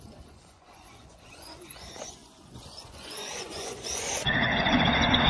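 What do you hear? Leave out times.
Traxxas E-Revo 2.0 RC truck's electric motor whining up and down in pitch as it is throttled across loose sand.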